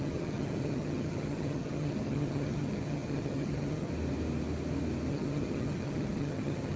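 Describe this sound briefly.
A steady, even low hum and rumble of background noise with no distinct events.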